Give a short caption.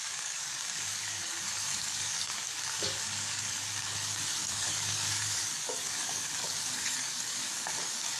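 Sliced onions sizzling in hot oil in a nonstick pan as they go in, stirred with a spatula that clicks and scrapes against the pan.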